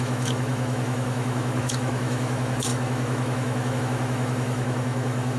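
Steady low hum with two level tones, unchanging throughout. Three faint clicks come about half a second, two and three seconds in.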